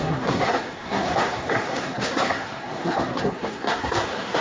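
Passenger train coach wheels clattering over rail joints and points, heard from the open coach door: a quick, irregular run of clicks and knocks over a steady rumble.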